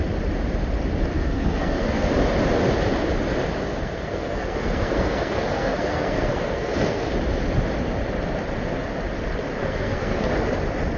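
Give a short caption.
Sea swell breaking and washing over the rocks of a rocky shoreline, rising and falling in loudness as each wave comes in, with wind rumbling on the microphone.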